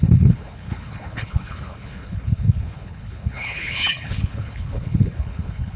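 A macaque gives a quick run of short, rising, squeaky calls about three and a half seconds in, over irregular low rumbling bumps.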